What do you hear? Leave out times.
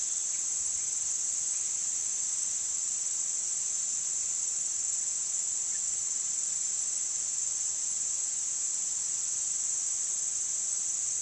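Steady, high-pitched chorus of insects, crickets or cicadas, droning on without a break.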